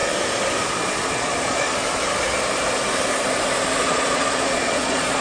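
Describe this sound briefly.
Handheld hair dryer running steadily as it blow-dries long wet hair: a continuous rush of air over a low, steady motor hum.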